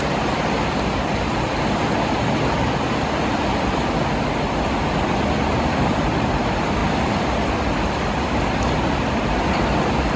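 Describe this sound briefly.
Fast, turbulent floodwater rushing steadily, a constant noise with a deep rumble.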